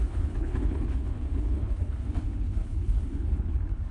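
Wind buffeting the microphone: a heavy, uneven low rumble.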